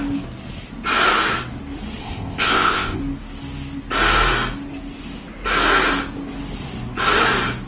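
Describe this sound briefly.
A man breathing hard while blowing up a giant latex balloon by mouth.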